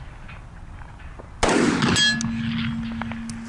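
A single 10mm pistol shot, followed about half a second later by the clang of the bullet striking a steel target about 100 yards downrange, which rings on for a couple of seconds. The clang marks a hit.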